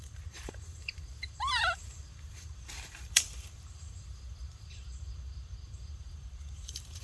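A short, high, squeaky animal call of a few quick wavering notes about one and a half seconds in, then a single sharp click in the middle, over a steady low rumble.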